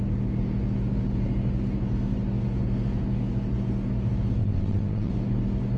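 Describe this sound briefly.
A steady, low machine hum that holds unchanged throughout.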